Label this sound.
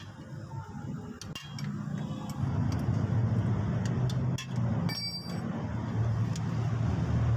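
wrench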